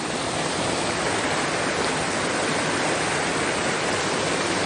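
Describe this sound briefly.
Shallow rocky river rushing over stones.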